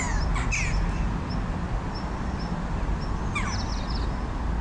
Kaliningrad, Russia, standing at submarine
Museum of Oceans, standing at russian submarine
Kaliningrad, Kaliningradskaya oblast, Russia, 8 June 2019, 19:25